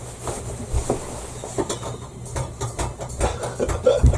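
Scattered small knocks, clicks and rustles from a person shifting about close to the microphone, over a steady low hum.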